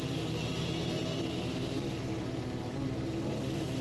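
Chainsaw engines running steadily, with no marked revving up or down.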